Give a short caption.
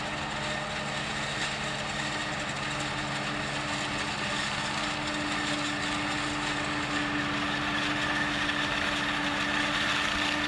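New Holland FR 9090 self-propelled forage harvester chopping standing maize: a steady machine drone with a few held low tones, growing steadily louder as it comes closer.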